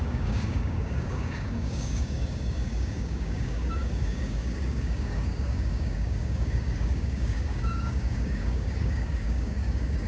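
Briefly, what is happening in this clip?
Double-stack intermodal freight train's well cars rolling past close by: a steady, heavy rumble of steel wheels on rail.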